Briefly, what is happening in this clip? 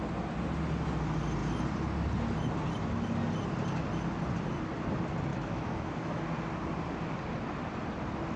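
Steady rushing outdoor noise with a low engine hum underneath.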